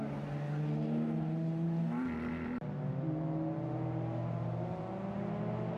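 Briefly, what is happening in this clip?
Race cars' engines running hard on a circuit, their notes climbing and dropping with throttle and gear changes.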